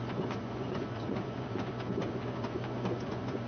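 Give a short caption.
LG top-load washing machine washing a load of drapes, sped up: a steady low motor hum under irregular sloshing and splashing of water.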